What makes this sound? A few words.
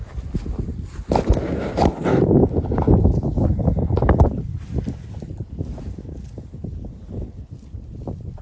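snow crunching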